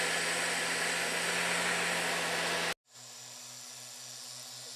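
STIHL backpack mist blower's small two-stroke engine running steadily close by. The sound cuts off abruptly about three seconds in, leaving a quieter low engine hum that throbs a few times a second.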